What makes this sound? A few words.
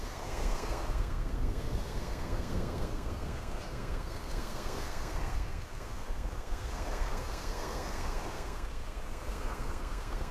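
waves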